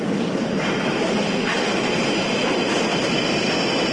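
London Underground train approaching the platform, its rumble growing steadily louder, with a high steady whine joining about halfway.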